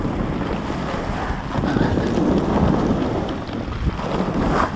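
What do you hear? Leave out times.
Skis sliding and scraping over snow.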